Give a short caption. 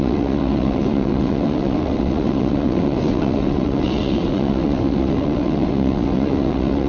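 Steady hum inside a standing 115 series electric train car, with a constant low tone from its onboard equipment and a few faint clicks.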